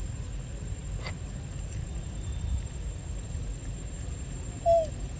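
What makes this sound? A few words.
animal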